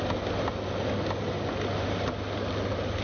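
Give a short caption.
Long train of OO gauge model brake vans rolling along model railway track: a steady clattering rumble of small wheels on the rails with fine rapid clicking, over a constant low hum.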